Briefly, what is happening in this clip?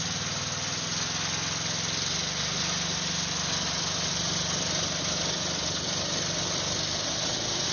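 Kohler Command CH16S single-cylinder engine running on a newly fitted ignition module that replaces a faulty coil and spark advance module.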